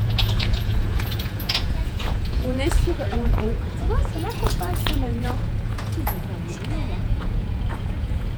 Soundscapes > Urban
Subject : Walkthrough of the newly built bridge walk connecting Pratgraussal and the Cathedral. Going from the northern side to the cathedral side. Date YMD : 2025 06 09 (Monday) 10h47 Location : Pratgraussal Albi 81000 Tarn Occitanie France. Outdoors Hardware : Tascam FR-AV2, Soundman OKM1 Binaural in ear microphones. Weather : Clear sky 24°c ish, little to no wind. Processing : Trimmed in Audacity. Probably a 40hz 12db per octave HPF applied. (Check metadata) Notes : That day, there was a triathlon going on.